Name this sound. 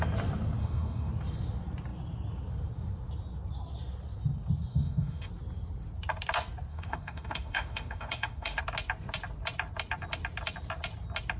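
ratchet wrench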